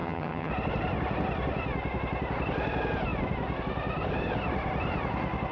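Suzuki V-Strom 1000's V-twin engine running at low revs while engine braking down a hill, its note rising and falling a few times midway.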